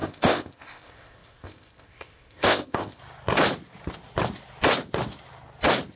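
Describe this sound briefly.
Semi-automatic rifle firing about fifteen sharp, loud shots in irregular pairs and short strings with brief pauses between them, with fainter cracks in the gaps.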